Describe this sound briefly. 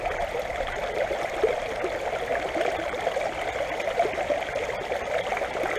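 Shallow river water running steadily over a gravel and pebble bed close to the microphone, a continuous trickling flow.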